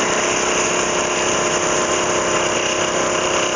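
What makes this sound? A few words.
milling machine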